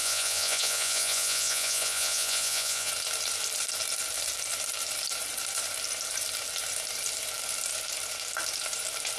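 Whole tomatoes, shallots and green chillies sizzling in a pressure cooker: a steady hiss with fine crackles. Near the end it grows louder as a slotted spoon stirs them.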